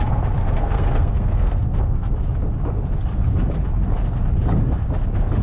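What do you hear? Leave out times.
Boat on its trailer being towed over a gravel road: a steady rumble with frequent rattles and knocks, and wind on the microphone.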